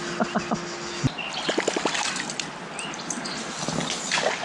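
Water dripping and trickling back onto the river surface just after a catfish's surface splash, with a few sharp clicks about half a second in and scattered small ticks after.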